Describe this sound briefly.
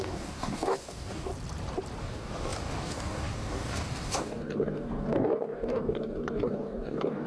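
Muffled underwater sound picked up by the camera under water: water moving and a crackle of bubbles and small clicks, over a steady low hum.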